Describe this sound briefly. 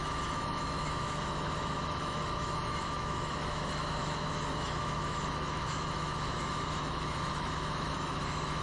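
Ship's engine-room machinery running steadily and loudly: a constant low hum with a thin, steady whine above it.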